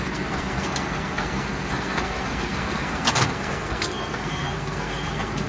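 Heavy monsoon rain and road noise heard from inside a vehicle's cabin, a steady hiss with a sharp knock about halfway through. Faint repeating high beeps come in near the end.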